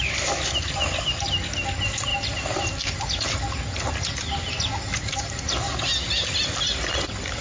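A bird repeats short high chirps, about four a second, starting about half a second in, with a few more chirps later, over faint scattered clicks and slurps of people eating noodle soup with chopsticks from bowls.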